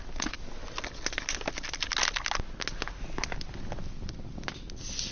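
Raw ground beef being seasoned and mixed by hand, a squishing, crinkling handling noise with scattered sharp clicks. About four and a half seconds in, a steady hiss takes over.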